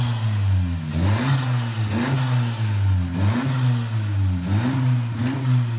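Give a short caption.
Honda Civic RS Turbo's four-cylinder engine revved again and again while parked, through an aftermarket exhaust, each blip rising and falling back.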